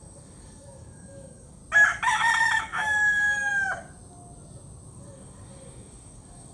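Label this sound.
bird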